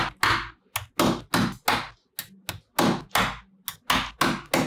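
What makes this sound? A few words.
magnetic balls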